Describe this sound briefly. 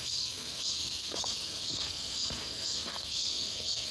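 Cicadas singing in a dense, high-pitched chorus that pulses steadily, with scattered footsteps on a dirt and rock trail.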